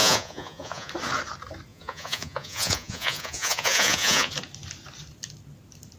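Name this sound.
packaging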